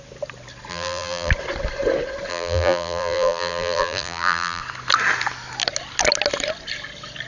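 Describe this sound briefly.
Swimming-pool water gurgling and sloshing around a camera held underwater, with scattered knocks and bubbling.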